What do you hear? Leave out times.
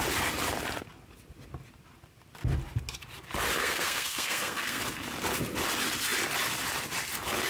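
Paper towel rustling and crinkling as a wet agate snuff bottle is rubbed dry in it by hand, in two spells.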